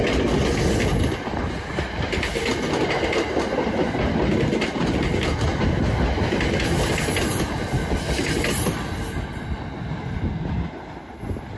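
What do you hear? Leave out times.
NJ Transit ALP-46A electric locomotive and its coaches passing and pulling away.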